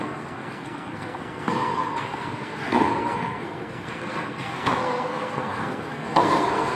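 Tennis ball struck back and forth with rackets in a doubles rally: four sharp pops a second or two apart, each ringing on in the big hall's echo.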